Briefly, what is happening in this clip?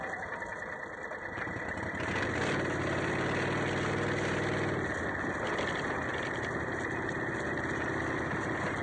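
Modified Club Car golf cart's 23 hp Briggs & Stratton V-twin, breathing through homemade headers, running under way.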